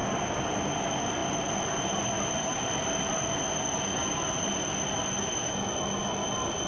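E7-series Shinkansen train running past, a steady rumble of wheels on rail with a steady high-pitched whine over it.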